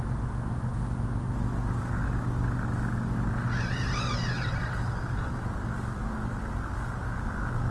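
Steady low hum and rumble of wind and lake water rushing past a radio-controlled model sailboat, picked up by a camera mounted on its deck. About three and a half seconds in, a short warbling high sound rises and falls briefly over it.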